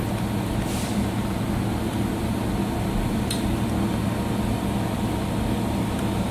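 Steady low hum of running machinery, with a few faint clicks.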